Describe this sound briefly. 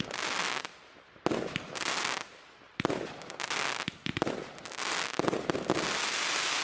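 Bonfireworks Whispering Waves, a 16-shot 25 mm crackling fireworks battery, firing.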